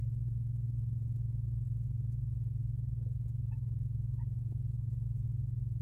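A steady low hum that cuts off abruptly near the end, with a few faint ticks over it.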